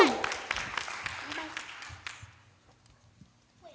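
Audience clapping that dies away over about two seconds, with the end of a long 'woo' cheer sliding down in pitch at the very start.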